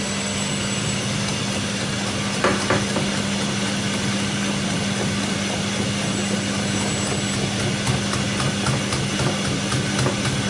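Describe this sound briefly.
Siemens Siwamat iQ front-loading washing machine running with its drum turning and laundry inside.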